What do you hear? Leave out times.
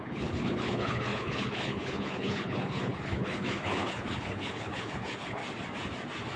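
Hand scrubbing of a sofa's fabric upholstery through cleaning foam.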